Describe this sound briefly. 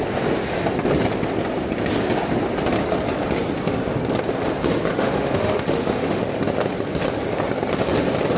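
Many fireworks going off at once: a continuous din of crackling with frequent sharp bangs.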